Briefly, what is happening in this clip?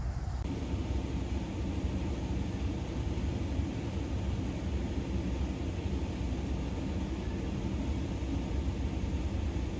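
Steady low rumble and hiss of wind buffeting the microphone in a snowstorm.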